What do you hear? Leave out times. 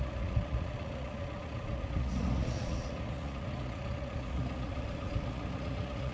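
Caterpillar 420E backhoe loader's four-cylinder diesel engine running steadily at raised revs.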